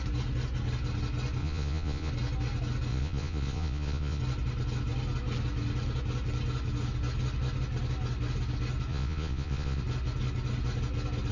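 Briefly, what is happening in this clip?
Single-turbo Toyota Supra Mk4's built 3.0-litre 2JZ-GTE inline-six heard from inside the cabin.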